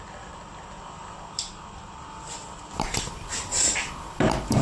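A few sharp clicks and knocks over a faint steady hum: one small click, two sharp clicks a little past halfway with a short hiss after them, then the loudest pair of knocks close together near the end.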